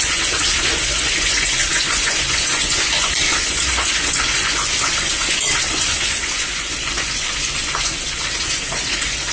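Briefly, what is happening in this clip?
Meatballs frying in hot oil in a pan: a steady sizzle with frequent crackling pops.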